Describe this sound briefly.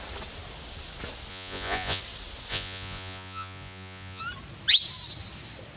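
Infant macaque screaming.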